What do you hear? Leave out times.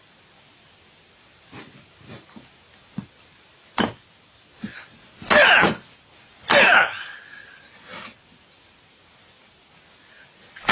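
A man striking down with his hand at an old iron key on a wooden bench, trying to bend it with 'wolf paw' hand strikes. Each strike comes with a loud, sharp forced exhale.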